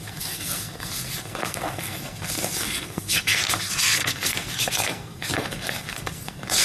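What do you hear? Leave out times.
Paper and card packaging from an iPad box being handled: the documentation sleeve slid open and the guide card and Apple stickers pulled out and shuffled, in irregular rustles and crinkles with light taps.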